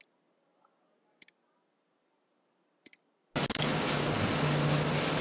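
Three faint, sharp clicks over near silence, then, about three seconds in, a steady hiss with a low hum starts suddenly, like an audio line or microphone feed opening.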